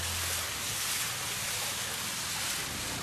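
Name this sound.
boat engine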